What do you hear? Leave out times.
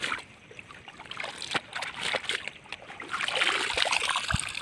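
Pond water splashing and sloshing as a bundle of large green leaves is dunked and swished in it, in several irregular bouts.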